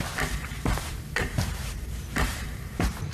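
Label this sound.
keyboard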